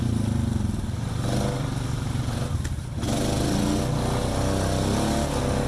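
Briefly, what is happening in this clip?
Snorkel-equipped ATV engine pulling through deep mud, its pitch rising and falling as the throttle is worked.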